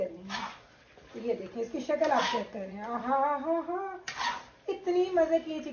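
Metal spatula scraping and stirring chicken and masala in a stainless steel pan, with a few sharp scrapes against the metal. A person's voice runs underneath, with no clear words.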